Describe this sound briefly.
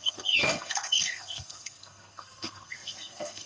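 Downy waterfowl chicks peeping.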